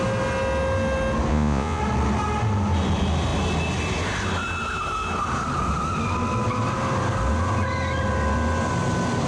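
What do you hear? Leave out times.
Car engine running hard through a tunnel while oncoming cars sound their horns in long blasts, overlapping, one falling in pitch as it sweeps past.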